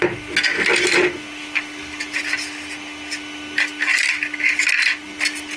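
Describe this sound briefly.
Hard 3D-printed plastic seed-starting cells clicking and clattering in irregular bursts as they are handled, pulled out of and pushed back into a printed cell tray.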